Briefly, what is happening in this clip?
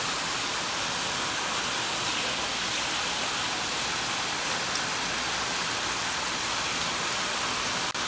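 Steady rush and splash of water from the Civil Rights Memorial's granite fountain table: a thin sheet of water runs across the top and spills off the rim into the drain grate below.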